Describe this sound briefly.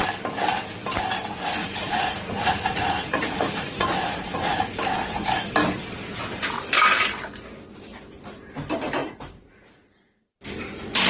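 Star anise pods being stirred with a wooden spatula in a non-stick pan while they dry-roast in a little oil: irregular rattling and scraping of the dry pods against the pan.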